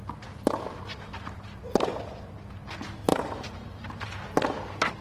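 Tennis rally: a tennis ball struck back and forth by rackets, five sharp hits mostly about 1.3 seconds apart, the last two close together near the end.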